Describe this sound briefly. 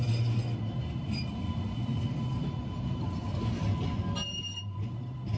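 Green Line light-rail trolleys rolling slowly on a tight curve of track: a steady low rumble of motors and wheels, with thin, high wheel squeals that come and go.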